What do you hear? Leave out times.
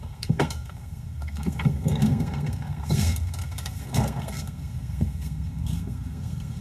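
Scattered knocks and clicks with rustling from a person shifting in a wheeled chair and getting up, over a steady low hum.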